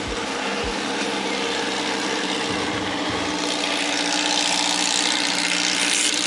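Vehicle engine running at a steady speed under an even rush of road and wind noise, with a few low thumps in the first half.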